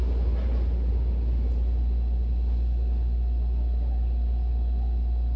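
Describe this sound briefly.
Hankyu train car interior as the train comes to a stop.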